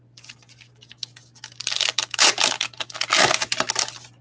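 Wrapper of a Topps Holiday baseball card pack being torn open and crinkled by hand: a few light rustles, then about two seconds of loud crackling about two seconds in.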